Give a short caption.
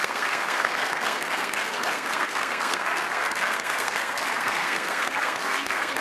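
A room full of people applauding: steady, dense clapping that keeps up without letting up.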